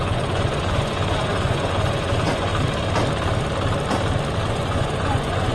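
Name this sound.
tractor engine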